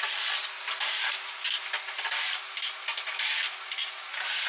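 Cordless drill-driver backing Torx T30 screws out of a pickup tailgate, in short irregular bursts.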